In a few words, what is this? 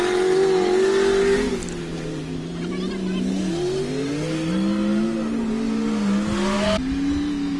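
off-road vehicle engine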